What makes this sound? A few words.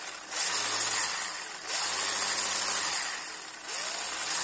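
RC car motor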